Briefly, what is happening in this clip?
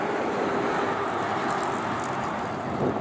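Kenworth K200 prime mover hauling a heavy oversize load past on the highway.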